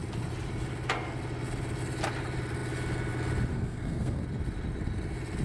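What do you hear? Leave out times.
Diesel engine of a mobile crane running steadily as it hoists a steel roof truss.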